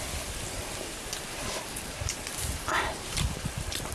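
Squid sizzling on a hot flat rock over a wood fire: a steady hiss with a few scattered sharp crackles and pops.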